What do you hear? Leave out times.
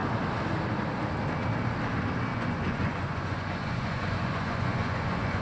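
Fendt Favorit 926 Vario tractor running steadily under load while pulling a ROC belt windrower through cut hay, with a strong low hum.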